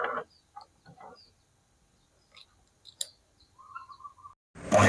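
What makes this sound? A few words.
hand mixer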